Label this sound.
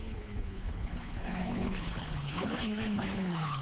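rally car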